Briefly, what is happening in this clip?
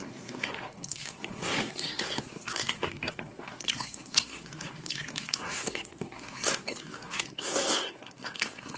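Close-miked eating of ramen noodles from budae-jjigae (army stew).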